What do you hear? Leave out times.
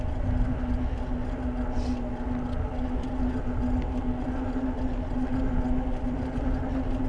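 Eahora Juliet e-bike rolling along a paved trail at about 14 mph: a steady, even hum from the motor and tyres, under heavy low rumble of wind on the microphone.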